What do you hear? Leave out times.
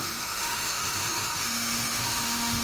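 Chainsaw running at full speed, its chain cutting down through a thick pine trunk, with a steady pitch throughout the cut.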